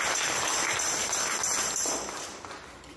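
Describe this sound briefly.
A congregation clapping.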